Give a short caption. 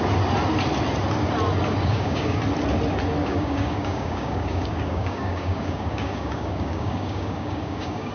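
A tram passing on street rails.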